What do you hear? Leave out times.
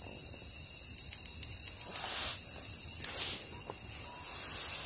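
Night insects such as crickets chirping faintly.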